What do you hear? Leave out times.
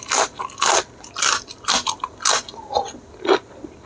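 Close-miked eating.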